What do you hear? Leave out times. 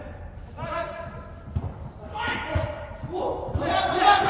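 Players' shouted calls to one another, echoing in a large hall, with occasional thuds of a football being kicked on the turf.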